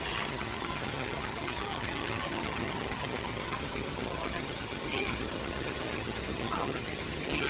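Diesel engine of a Hino concrete mixer truck running steadily while the truck is stuck in mud, with faint voices over it.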